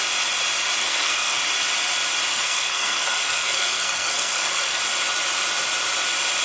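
Cordless drill spinning a white abrasive pad on a Velcro sanding disc, pressed against a Red Mallee burl bowl turning on the lathe, smoothing the final coat of shellac. It makes a steady motor whine over the hiss of the pad rubbing the wood.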